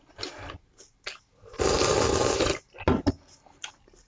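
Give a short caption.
Close-up eating sounds.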